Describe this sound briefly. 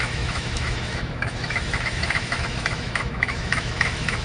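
Magnetic stirrer running, its stir bar spinning in a glass beaker with a rapid, even ticking over a low hum.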